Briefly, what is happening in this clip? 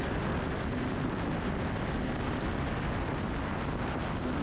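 Jet ski running steadily at speed, its engine a low hum under heavy wind noise on the microphone.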